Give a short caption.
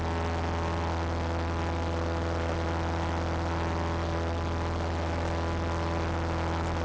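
Cessna 172 Skyhawk's piston engine and propeller heard from inside the cabin in flight, a loud, steady drone with a deep hum at its bottom, holding constant power throughout.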